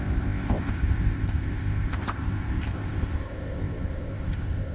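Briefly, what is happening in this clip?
A 2002 Hyundai Terracan idling, heard from inside the cabin, with a steady low rumble. Switch clicks and the whine of small electric motors come over it.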